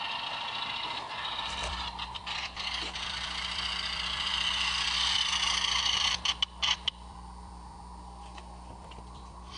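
HO-scale model train running on the layout's track close to the microphone: a whirring, grinding run that grows louder for about six seconds. Then a few sharp knocks, and a quieter low steady hum.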